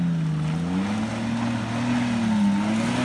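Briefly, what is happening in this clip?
Off-road 4x4 SUV engine revving loudly as it climbs through deep mud.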